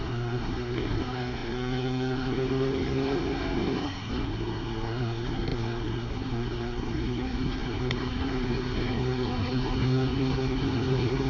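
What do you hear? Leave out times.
AJS Tempest Scrambler's 125 cc single-cylinder engine running at half-advanced ignition timing, heard on board with wind rush.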